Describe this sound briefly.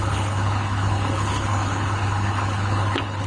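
Wood lathe running with a steady motor hum while a hand-held turning tool scrapes against the spinning wooden workpiece, coming in repeated bursts of scraping as the tool bites.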